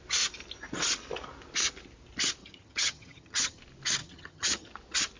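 Hand trigger spray bottle spraying tyre shine onto a truck tyre: a quick run of about nine short sprays, evenly spaced a little over half a second apart.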